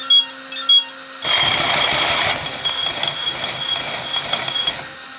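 Brushless RC motor driving a wheel through 3D-printed PETG gears, shaft and coupler on a test rig. After two short chirps near the start it speeds up about a second in and runs with a steady high whine and a rattly noise, drops off briefly about four and a half seconds in, then runs again. The wheel is spinning unloaded and wobbling freely without steering rods.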